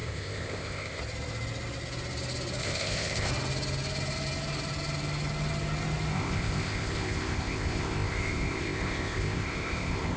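Engine of an old Blue Bird Wanderlodge motorcoach pulling away and accelerating, its pitch rising slowly for several seconds, heard from inside the cab.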